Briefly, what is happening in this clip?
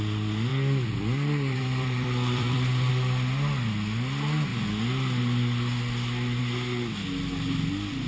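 Yamaha WaveBlaster 701 jet ski's two-stroke twin engine revving up and down under hard riding, the throttle dropping off and coming back several times.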